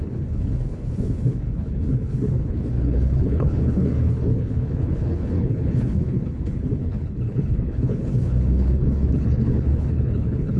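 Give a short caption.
Engine and road noise from a vehicle driving along a winding road: a steady low rumble, with the engine note shifting up and down.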